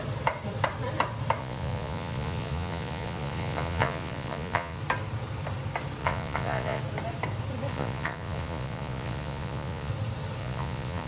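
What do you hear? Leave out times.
Plastic spatula stirring and scraping fried rice around a nonstick wok as it sizzles, with frequent clicks and taps of the spatula against the pan over a steady low hum.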